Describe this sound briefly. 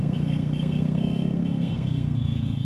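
Motorcycle engines running steadily at road speed in a group ride, the nearby bikes loud and close.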